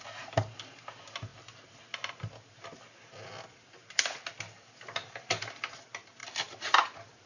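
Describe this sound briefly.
Hand-cranked mini die-cutting machine being cranked to push a stack of clear plastic cutting plates, a circular metal die and card through its rollers, cutting out a circle. Irregular clicks and knocks from the crank and plates.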